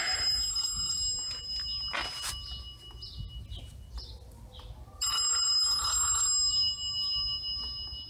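A metal part or tool struck twice, about five seconds apart, each time ringing out like a bell with a clear high tone that dies away over a few seconds. A single sharp click comes between the two rings.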